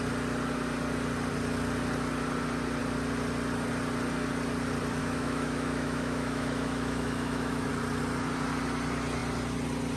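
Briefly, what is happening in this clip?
Miller Big Blue engine-driven welder running steadily with a constant hum, set to DC output to boost a dead excavator's batteries.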